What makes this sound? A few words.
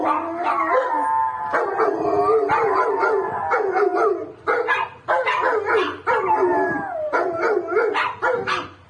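dog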